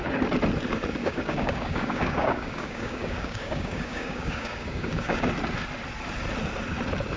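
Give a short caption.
Canfield Brothers EPO hardtail mountain bike being ridden down a trail: steady tyre rumble on dirt, with frequent knocks and rattles from the bike over bumps.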